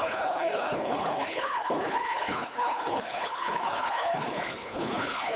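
Crowd of spectators shouting and cheering over one another, loud throughout, with a few dull thuds.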